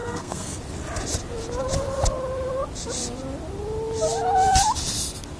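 Domestic hens giving drawn-out, wavering calls, several overlapping, with short scratchy rustles in between.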